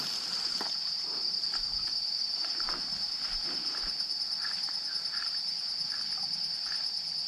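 A steady, high-pitched insect trill with a few faint ticks.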